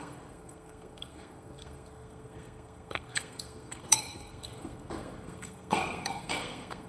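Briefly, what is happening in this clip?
Metal spoons and chopsticks clinking against ceramic bowls and plates during a meal.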